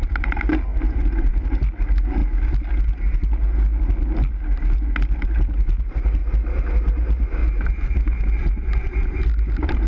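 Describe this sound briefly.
Wind rushing over the microphone of a camera on a racing road bike, with the tyres rumbling steadily over a concrete parking-garage floor. A few brief sharp clicks or squeaks break through now and then.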